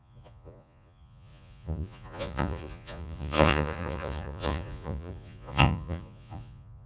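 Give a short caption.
Irregular clicks, clinks and knocks of small brass and copper scrap parts (expansion valves and tubing) being handled and worked with a knife and pliers on a wooden workbench.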